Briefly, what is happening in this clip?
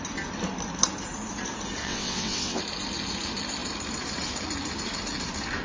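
Steady background hum and hiss, with a few light clicks and taps.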